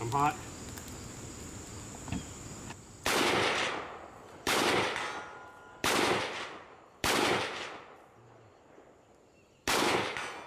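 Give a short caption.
Semi-automatic rifle fired in single shots.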